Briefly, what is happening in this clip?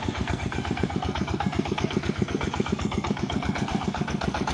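Power tiller's single-cylinder diesel engine running steadily with a fast, even chugging.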